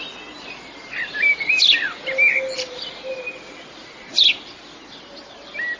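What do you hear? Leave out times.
Birds chirping: a scatter of short, quick chirps and calls over a steady background hiss.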